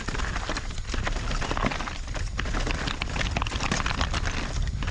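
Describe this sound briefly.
Orbea mountain bike ridden fast down a rough trail: tyres on rock and dirt, with many knocks and rattles over the bumps, over a constant rumble of wind on the camera microphone.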